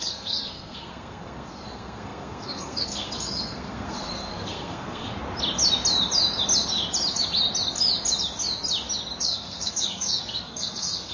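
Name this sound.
bird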